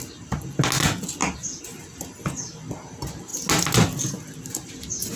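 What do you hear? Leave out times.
Kitchen knife cutting garlic on a plastic cutting board: scattered chops and taps of the blade on the board, with pauses between them.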